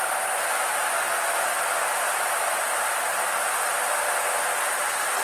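A steady, even high-pitched hiss with no other events in it.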